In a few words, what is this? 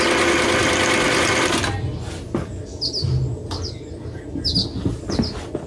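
sewing machine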